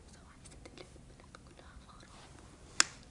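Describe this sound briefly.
A quiet pause in a room.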